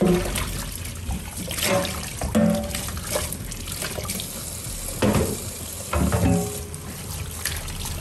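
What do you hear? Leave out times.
Kitchen tap running into a stainless steel sink while dishes are rinsed by hand, water splashing off them. Frequent irregular knocks and clinks as the dishes are handled in the sink.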